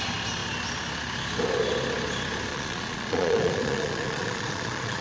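Mobile crane's engine running steadily under load while it holds a raised steel frame, getting louder twice for about half a second to a second, about one and a half and three and a half seconds in.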